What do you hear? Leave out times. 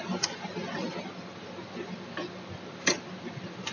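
Automatic chain making machine running, its tooling clacking sharply and unevenly as it forms wire chain links, over a steady low motor hum.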